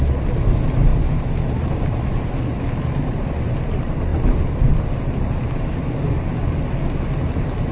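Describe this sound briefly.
Double-decker bus engine and tyres on a wet road, heard inside the bus as it cruises along the highway: a steady low drone.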